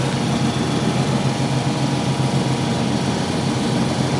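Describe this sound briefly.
A sailing yacht's engine running steadily, heard from inside the cabin.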